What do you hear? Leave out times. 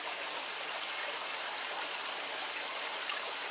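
Cicadas singing in a steady, high-pitched continuous drone over the even babble of a small stream.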